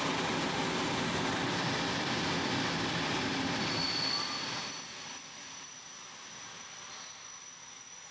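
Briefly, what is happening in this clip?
Passenger train hauled by a MÁV V43 electric locomotive passing close by: a loud, steady rushing rumble of the train on the rails.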